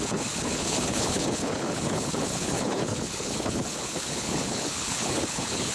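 Violent storm wind from a nearby tornado blasting across the microphone: a loud, unbroken rush with heavy low buffeting that rises and falls in gusts.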